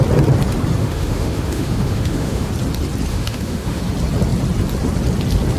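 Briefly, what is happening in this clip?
Steady rain with rolling thunder.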